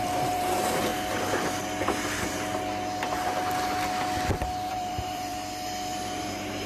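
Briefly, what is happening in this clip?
Vacuum cleaner running steadily, its hose sucking up broken windscreen glass and debris from the car's interior with scattered clicks and rattles.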